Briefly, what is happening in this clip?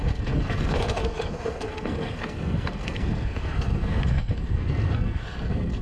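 Hardtail mountain bike riding fast down a dirt trail: steady rumble of the tyres and wind buffeting the microphone, with frequent short rattles and knocks from the bike over small bumps.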